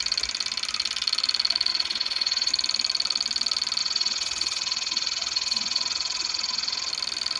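Model Stirling hot-air engine running steadily on its alcohol burner: a fast, even mechanical clatter whose rate gives the engine's speed. It is recorded with the volume turned up, so it sounds louder than the engine really is.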